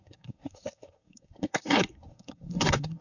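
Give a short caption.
Irregular wooden knocks and scrapes as marine plywood panels are handled and fitted into a wardrobe cabinet.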